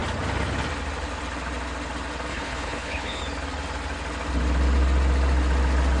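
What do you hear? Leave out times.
Suzuki F6A three-cylinder engine running cold with the throttle plate closed, no coin propping the pedal.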